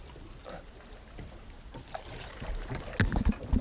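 A few knocks and bumps against a bass boat's gunwale, one sharp knock a little over two and a half seconds in and several softer thumps after it, over low wind and water noise.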